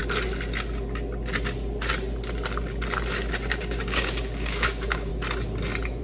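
Aluminium foil on a baking pan crinkling and rustling in short, irregular crackles as hands handle and season a raw steak in it.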